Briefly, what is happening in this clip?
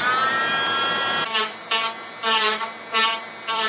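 Handheld rotary tool with a sanding drum switched on with a click, its motor whine rising in pitch and levelling off as it comes up to speed.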